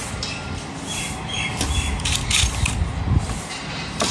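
Scattered light clicks and taps of composite (WPC) deck boards and their plastic fixing clips being handled and pushed into place on the joists, busiest about halfway through.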